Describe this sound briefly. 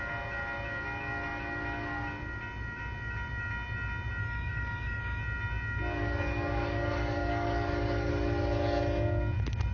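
Approaching freight train's multi-chime locomotive horn sounding the grade-crossing signal (long, long, short, long), the last note sliding down in pitch as the locomotive passes. Under it a railroad crossing bell rings steadily.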